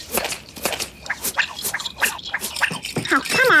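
Irregular small clicks and crackles as puppet line is let out from a reel, followed near the end by a man's voice.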